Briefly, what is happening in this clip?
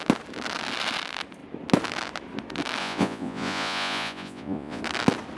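Fireworks going off in a continuous barrage.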